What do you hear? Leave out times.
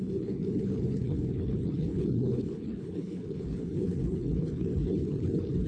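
Kobelco hydraulic excavator's diesel engine running as it works the bucket through loose soil.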